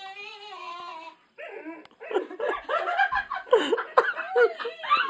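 A bagpipe holds one steady, slightly wavering reedy note, which stops about a second in. Then loud, high-pitched shrieking laughter breaks out in gasps.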